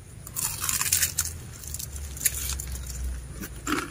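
People biting and chewing crisp battered, fried banana leaf: scattered faint crunches from about half a second in until near the end.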